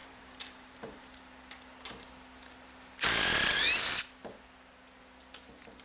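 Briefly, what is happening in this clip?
Cordless power tool with a 15 mm socket backing out the extension housing bolts on a 68RFE automatic transmission, some of them tight.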